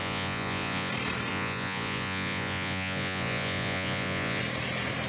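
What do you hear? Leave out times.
Steady din of heavy machinery at work: the diesel engine of a Hyundai 330 excavator running, with a low hum and constant mechanical noise from the stone mill, unbroken throughout.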